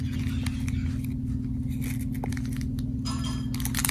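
Small clear plastic bag crinkling and rustling as fingers work it open, with scattered light clicks and the loudest rustle near the end. A steady low hum runs underneath.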